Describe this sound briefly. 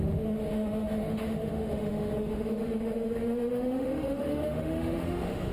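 Onboard sound of a small oval-track race car's engine under way.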